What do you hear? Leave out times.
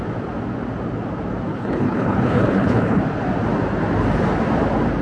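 Road traffic on a city street: cars passing one after another, each swelling and fading.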